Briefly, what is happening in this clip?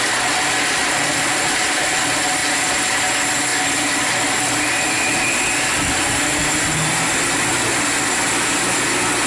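Vitamix Drink Machine Advance blender running at full speed, blending a thick green drink in its jar.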